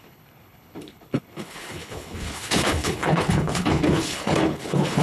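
A second or so of quiet room, then a quick run of knocks, thumps and rustling as a plush toy and small figurines are swept off a tabletop by hand.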